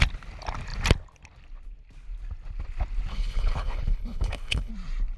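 Water splashing and sloshing as a canoe capsizes and swamps. There are two sharp knocks against the hull in the first second, then a steady rush of water pouring and sloshing in the flooded canoe.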